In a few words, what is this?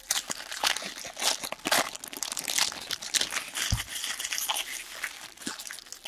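foil wrapper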